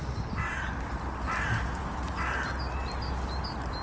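Mallard duckling peeping in short high notes, starting about halfway through, after three harsh, crow-like calls from a larger bird about a second apart, over a steady low rumble.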